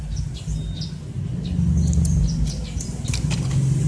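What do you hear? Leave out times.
A steady low engine hum with short sharp clicks and snips scattered over it, from wire being cut and stripped with small cutters.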